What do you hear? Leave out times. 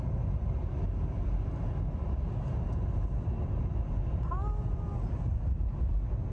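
Road and engine noise inside the cabin of a moving car: a steady low rumble from the tyres and engine at driving speed.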